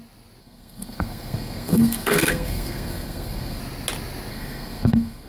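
A few scattered light clicks and knocks of metal tools and parts being handled, after a moment of silence at the start.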